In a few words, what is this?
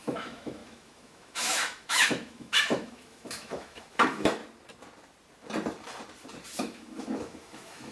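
heat gun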